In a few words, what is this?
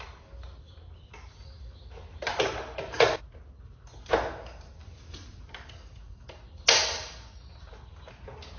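electrical panel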